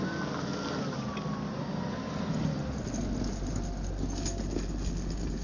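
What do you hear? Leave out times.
Fiat-Hitachi W190 wheel loader's diesel engine working under load while its bucket pushes stones and debris along a gravel road, with rocks grinding and crunching under the bucket and chained tyres.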